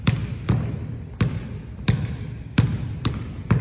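A basketball being dribbled on a hardwood gym floor, about seven bounces at an uneven pace, each echoing in the large hall.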